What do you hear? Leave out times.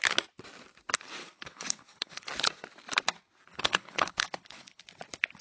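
Clear plastic action-figure packaging being crinkled and torn open by hand.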